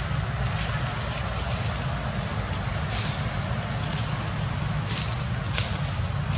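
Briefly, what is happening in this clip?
Steady outdoor background noise: a low rumble under a constant high, thin tone.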